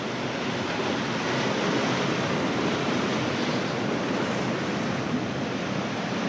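Ocean surf breaking and washing against a rocky shoreline: a steady rushing roar with no distinct breaks.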